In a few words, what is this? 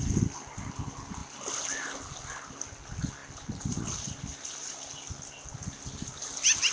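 osprey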